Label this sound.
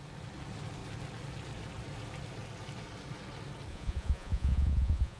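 simmering pot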